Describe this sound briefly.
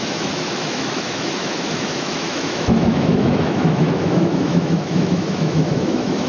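Heavy rain falling steadily.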